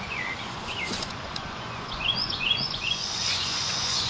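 Small songbirds chirping in quick runs of short hooked notes, one run just after the start and another in the second half, over steady outdoor background noise. A steady high hiss sets in during the last second.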